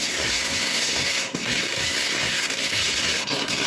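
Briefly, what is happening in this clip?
Electric arc welding.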